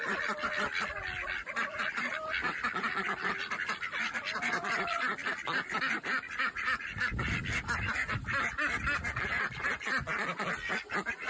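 A flock of domestic ducks, white Pekins among them, quacking without pause in a dense clamour of short overlapping calls: hungry ducks begging for food.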